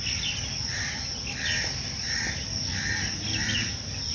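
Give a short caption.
Outdoor ambience: a steady high-pitched insect buzz throughout, with intermittent short bird chirps, over a low steady rumble.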